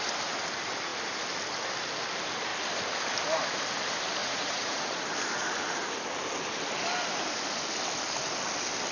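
Shallow river rapids rushing over rocks: a steady whitewater noise.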